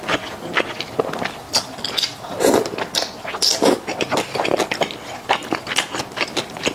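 Close-miked eating: thick Xinjiang fried rice noodles in sticky sauce being sucked in and chewed, a dense run of wet mouth smacks and clicks, with the strongest slurps about two and a half to four seconds in.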